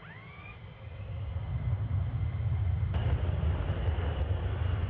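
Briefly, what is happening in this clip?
F-15E Strike Eagle's twin turbofan engines giving a steady high whine.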